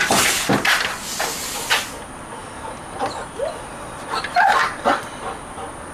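A cluster of sharp knocks and rattles at a glass-paned door, then a dog whining at the door, with a louder whimper about four seconds in.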